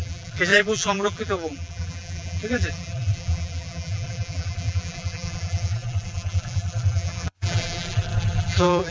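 Tractor diesel engine running with a steady low chug, getting louder about seven and a half seconds in as it comes closer.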